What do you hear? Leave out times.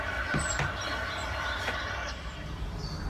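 Birds calling: runs of short, quickly repeated chirps and calls.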